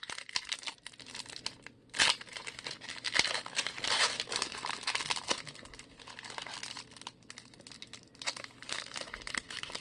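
Foil wrapper of a 2020 Donruss baseball card pack crinkling and crackling as it is handled and torn open, in irregular bursts.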